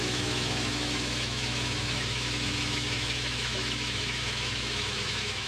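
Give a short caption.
Mutton pieces frying in oil in a pressure cooker, a steady sizzling hiss.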